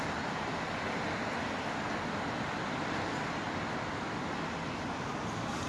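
Steady road traffic noise: an even rush with no distinct events.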